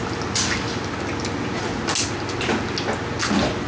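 A few faint, scattered clicks and cracks of king crab leg shells being handled and broken open by hand, the sharpest about two seconds in.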